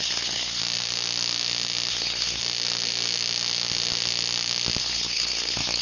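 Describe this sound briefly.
TIG welding arc on 3 mm aluminium sheet: a steady buzzing hum under a hiss, with faint crackle, the arc running without a break as a seam is welded through.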